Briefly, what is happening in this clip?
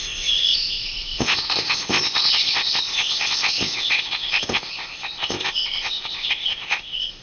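Outdoor nature ambience of birds chirping and trilling.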